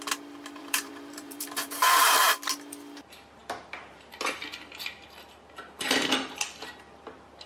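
Clicks and clatter of small metal parts and LED light bars being handled against an ATV's steel rack, with two louder clattering noises of about half a second each, near one and a half and five and a half seconds in. A faint steady hum stops about three seconds in.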